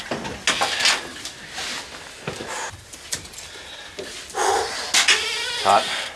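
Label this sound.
door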